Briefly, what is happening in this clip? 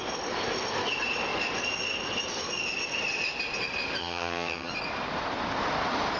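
Streetcars running along street track amid the steady noise of road traffic.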